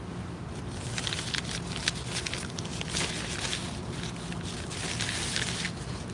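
Irregular small clicks and scrapes close to the microphone, starting about half a second in, over a steady low hum: eating and handling noise as she works a fork and holds the phone.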